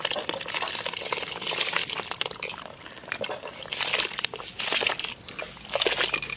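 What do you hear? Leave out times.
Soaked rice and its soaking water poured from a steel bowl into a large metal pot of water close to the boil: splashing water with many small ticks from the grains.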